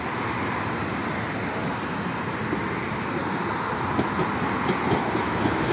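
Two-car tram approaching and passing close by, its steady rumble growing, with a run of short sharp knocks in the second half as it draws level.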